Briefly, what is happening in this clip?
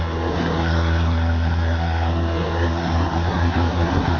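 Propeller-driven warbird piston engines running on the ramp.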